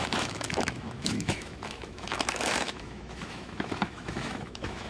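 Plastic MRE packaging crinkling as it is handled and unpacked: a clear plastic bag of meal components, then a hand rummaging inside the tan MRE pouch, in irregular crackling bursts.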